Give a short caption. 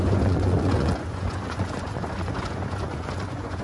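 Outboard motor of an aluminium jon boat running steadily at cruising speed, under wind buffeting the microphone and water rushing and slapping against the hull. The noise swells louder a few times.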